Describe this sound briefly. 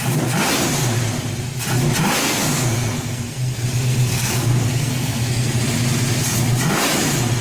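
1971 Chevy Nova's four-barrel-carbureted engine running.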